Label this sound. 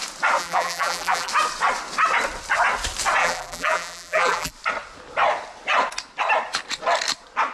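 dog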